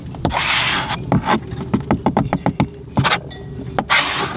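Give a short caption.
Putty knife scraping and spreading thick epoxy paste over the wooden deck core, in quick, repeated short strokes with small clicks.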